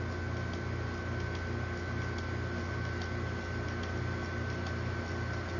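Frozen-beverage (Slurpee) dispenser running with a barrel on freeze, its refrigeration and beater motor giving a steady low machine hum with a thin, steady high whine over it.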